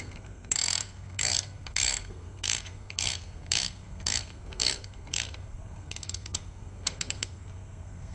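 Hand ratchet wrench tightening the timing chain tensioner's bolts. About ten short ratcheting strokes come roughly two a second, then a few quick light clicks near the end.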